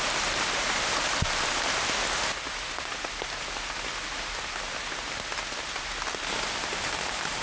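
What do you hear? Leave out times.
Steady rain falling on a camping tarp shelter, with many small drops ticking on it.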